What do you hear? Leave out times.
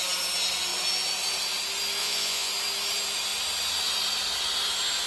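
Electric power saw cross-cutting a WPC wall panel in two runs.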